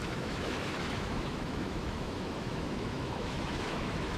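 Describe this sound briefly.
Ocean surf on a beach: a continuous wash of waves.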